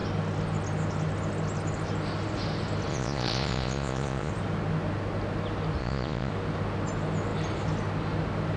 Soundscapes > Urban
041 BOTANICO POWER-PLANT BIRDS BUS
bus, birds